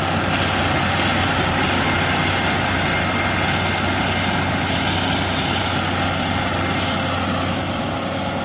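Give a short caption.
Kubota KAR75 crawler combine harvester running steadily while cutting and threshing rice, its engine hum under a dense mechanical rush.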